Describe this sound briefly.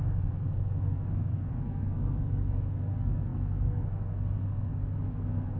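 Dodge Challenger Widebody's V8 cruising at steady highway speed, heard inside the cabin as a low, even drone with tyre and road noise.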